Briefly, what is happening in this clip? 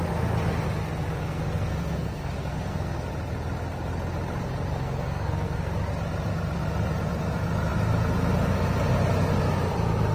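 Heavy truck engine running steadily, a continuous low drone with a faint wavering higher tone over it.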